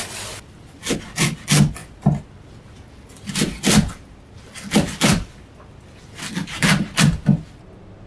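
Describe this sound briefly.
Food being prepared on a wooden cutting board: a run of about a dozen even knife strokes, a quick flurry of strokes.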